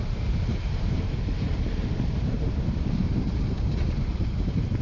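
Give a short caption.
Wind buffeting the microphone of a camera on a moving bicycle on a dirt road: a steady, heavy rumble.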